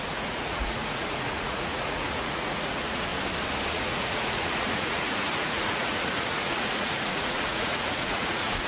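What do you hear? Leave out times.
Waterfall rushing steadily.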